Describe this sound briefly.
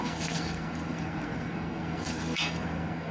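Scattered sharp metallic clinks and short clicking runs of a ratchet and 17 mm socket on a tie rod end's castle nut, as the nut is snugged down, over a low steady hum.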